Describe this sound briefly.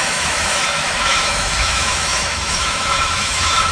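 Compressed-air blow gun hissing into a lawnmower gas tank under a plastic bag, in several bursts that start and stop abruptly, blowing out a tank flooded with water.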